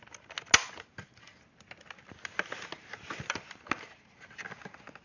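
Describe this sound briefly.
Hands handling the plastic floor head of a Shark Apex vacuum with its motor off: irregular rustling, scraping and clicking of plastic parts.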